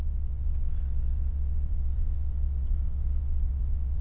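Steady electrical mains hum: a constant low drone with a stack of even overtones above it, unchanging throughout.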